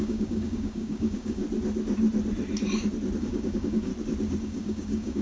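Pencil shading on sketchpad paper: rapid back-and-forth strokes give a continuous low, scratchy rubbing. There is a brief high squeak about two and a half seconds in.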